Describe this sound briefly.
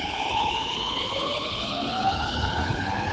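Electric commuter train pulling away from the platform: its inverter-driven traction motors whine in several tones that rise steadily in pitch as it accelerates, over a low rumble.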